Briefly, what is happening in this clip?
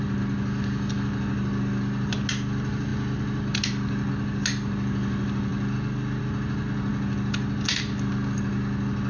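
Sharp clicks and snaps of hand-tool work on PEX water line as a piece is trimmed off.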